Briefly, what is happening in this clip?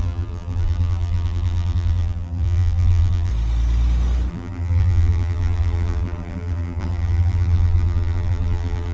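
Heavy low rumble of Brill interurban car 120 straining against the coupled Whitcomb diesel locomotive.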